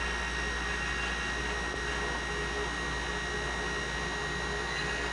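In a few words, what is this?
treadmill motor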